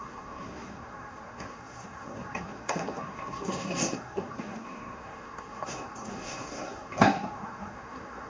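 Small stainless steel pot handled by a baby on a wooden floor: metal clinks and scrapes with one loud clank about six and a half seconds in.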